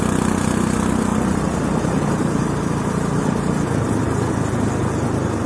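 A motor vehicle's engine running steadily, a low drone over road noise.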